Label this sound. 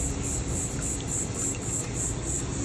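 insects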